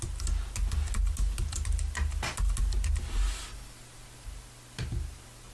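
Typing on a computer keyboard: a quick run of keystrokes, entering a password, that stops about three and a half seconds in, followed by one more single click about five seconds in.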